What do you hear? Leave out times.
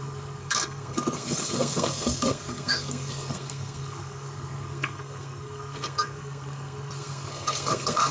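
A metal spoon scraping and knocking against an aluminium pot as a tomato and curd biriyani masala is sautéed, sizzling while it cooks. The scrapes come irregularly all through, over a steady low hum.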